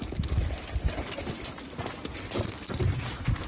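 Vizsla dogs moving about on loose gravel: irregular crunches and scuffs of paws on the stones, with a louder scrape about two and a half seconds in.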